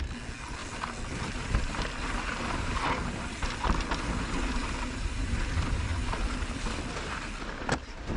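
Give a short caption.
Mountain bike riding down a dry, rocky dirt trail: tyre noise and rattling from the bike, with sharp clicks as it hits rocks and wind buffeting the camera microphone, the rumbling heaviest later on.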